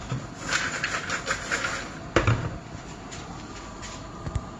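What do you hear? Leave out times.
A hand rummaging in freshly popped popcorn in a glass bowl.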